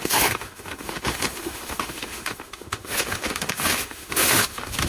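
Kraft paper envelope being torn open by hand: paper crinkling and rustling, with two longer, louder rips, one about half a second in and one near the end.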